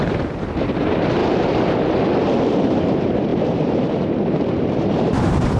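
Wind buffeting the microphone: a steady rushing, blustery noise, which gets louder and hissier about five seconds in.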